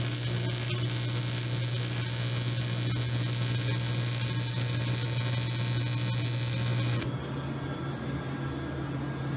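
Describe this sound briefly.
TIG welding arc buzzing steadily on an aluminium intercooler pipe, from a Lincoln Square Wave TIG 175 welder.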